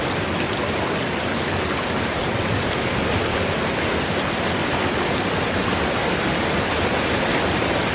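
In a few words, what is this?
river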